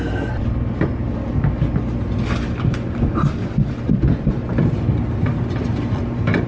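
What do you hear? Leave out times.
Knocks, clacks and rubbing as plastic freezer-organizer rails and metal installation guides are handled, set against the freezer's inner wall and pressed into place. A steady low hum runs underneath.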